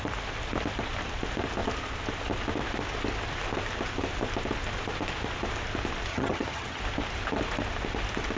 berlin, sanderstraße: vor restaurant - the city, the country & me: in front of greek restaurant
under the awning of the restaurant
the city, the country & me: june 5, 2012
99 facets of rain
Berlin, Germany, June 2012